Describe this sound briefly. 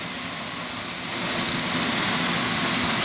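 Steady rushing drone of a blower motor running, with a faint thin high whine over it.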